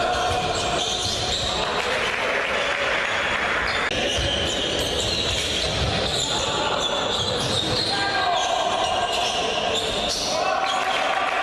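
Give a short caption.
Live basketball game sound in a large gym: the ball bouncing on the hardwood court, with voices in the hall.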